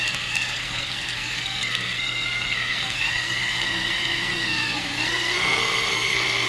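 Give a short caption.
Electric drill motor whining as it bores down through a doubled 2x4 wooden top plate, its pitch wavering up and down under load.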